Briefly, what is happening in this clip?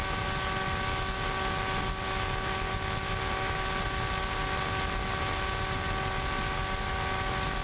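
Electric motor and propeller of an AXN Floater-Jet RC foam plane in flight, heard from a camera on the airframe.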